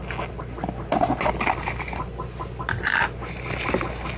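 Hands handling plastic deli cups and unwrapping a paper towel inside one: scattered rustles and crinkles with a few sharp clicks of plastic.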